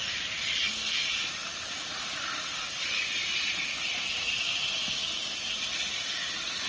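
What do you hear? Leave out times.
Pistol-grip garden hose nozzle spraying a water jet onto mud-covered plastic toy vehicles, washing the mud off.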